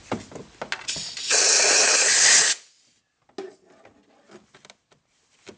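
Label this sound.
air blow gun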